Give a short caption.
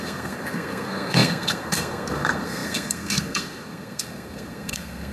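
A graphics card's cooler and circuit board being handled and fitted together: scattered light clicks and taps of plastic and metal.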